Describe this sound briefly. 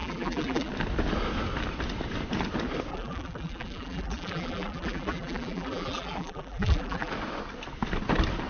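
Mountain bike riding down a rough trail: tyres rolling over dirt and rock with a steady rushing noise, and the bike rattling and clattering with many sharp clicks and knocks.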